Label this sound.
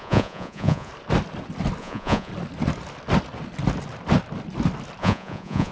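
butter churn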